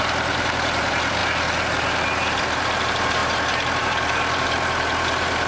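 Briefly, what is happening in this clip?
Nuffield tractor engine running steadily as it pulls a potato lifter along a drill, lifting the crop.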